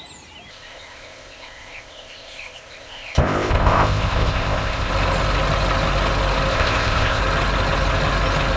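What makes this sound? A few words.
truck engine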